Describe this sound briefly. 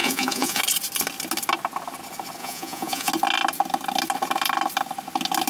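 Grout float scraping and pressing grout across glazed ceramic subway tile on a shower wall.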